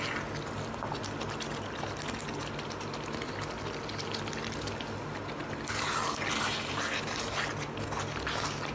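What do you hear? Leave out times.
Thick chicken tikka masala gravy bubbling as it simmers in a steel pan, stirred with a silicone spatula.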